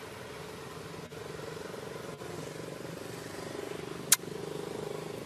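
A motor vehicle engine running steadily in the background with a low, even hum. A single sharp click comes about four seconds in.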